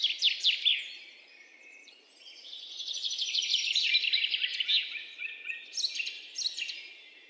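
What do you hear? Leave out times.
Birds chirping and singing in a dense, continuous run of rapid high chirps and trills.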